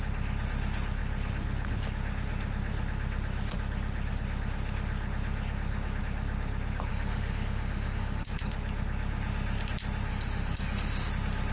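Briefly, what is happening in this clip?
A diesel tractor engine idling steadily in the background.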